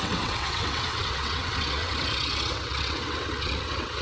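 Tractor's diesel engine running steadily while pulling a heavily loaded trolley of sacks.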